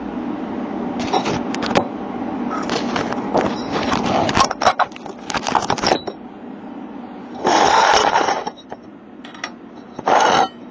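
Handling noise as a protective cover is taken off the camera lens and the camera is moved: a run of sharp clicks, knocks and light rattles, then two short rushing bursts about seven and a half and ten seconds in.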